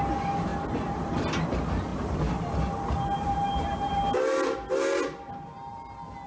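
Steam locomotive giving two short blasts on its steam whistle about four and a half seconds in, over the steady running rumble and clatter of the train on the track. A steady high-pitched whine runs underneath.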